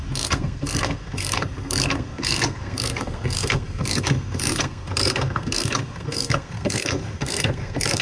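Ratchet wrench clicking in a steady rhythm, about three clicks a second, as it turns the threaded rod of a cutlass bearing puller, drawing the worn cutlass bearing out of the P-bracket. The clicking stops just before the end.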